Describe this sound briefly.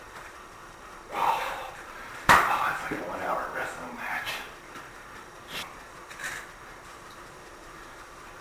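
A thin sheet-metal blade scraping and prying between a tank's glass pane and its plywood frame, in short irregular bursts.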